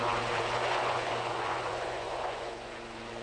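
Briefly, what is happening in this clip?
Sikorsky S-76 helicopter lifting off and climbing away, with steady rotor and twin-turbine engine noise.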